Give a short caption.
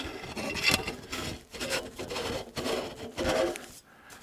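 Metal stovepipe being pushed and twisted through a tent's nylon chimney sleeve by gloved hands: uneven rubbing and scraping of pipe against fabric, in several separate strokes.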